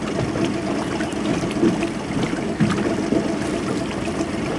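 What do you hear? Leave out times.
Water lapping and gurgling against the hull of a small boat trolling slowly, with a low steady hum underneath.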